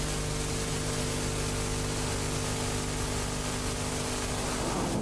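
Steady hiss with a faint low hum underneath: the noise floor of the recording with nothing else playing. Just before the end a louder rushing sound comes in.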